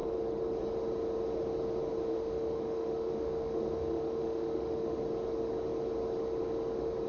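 Steady hum with one constant mid-pitched tone over a low even rumble, unchanging throughout.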